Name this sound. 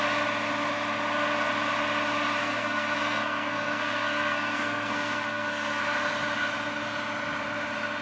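motor grader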